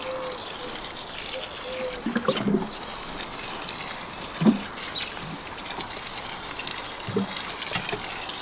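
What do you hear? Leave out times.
Liquid manure pouring from a plastic watering can and splashing onto mulched garden soil.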